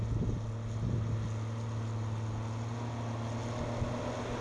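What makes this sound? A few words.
truck engine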